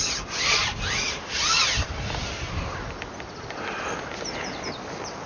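Carbon fishing pole sliding through the angler's hands as he ships it out over the water: three soft rubbing swishes in the first two seconds, then only faint background with a few light ticks.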